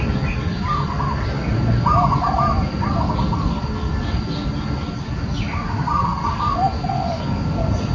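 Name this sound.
bird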